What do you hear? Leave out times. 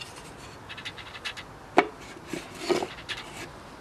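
Wooden blocks and a wooden lid knocking and rubbing as a small wooden puzzle box is packed and closed by hand: a few sharp wooden clacks.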